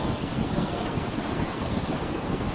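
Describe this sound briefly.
Sea surf: waves breaking and washing over a rocky shore, a continuous rushing that swells and ebbs.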